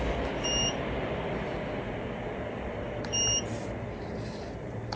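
Bladeless ceiling fan running with a steady rush of air, and three short high beeps from its receiver as remote commands come in, spaced roughly two and a half and two seconds apart. The rushing falls away shortly after the last beep.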